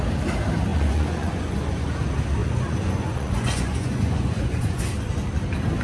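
City street traffic: a steady low rumble of passing vehicles, with a couple of brief sharp rattles about three and a half and four and a half seconds in.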